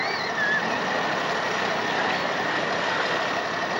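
Engines of 6x6 amphibious ATVs running steadily at low speed, with a steady high whine.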